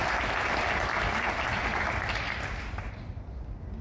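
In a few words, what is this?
applause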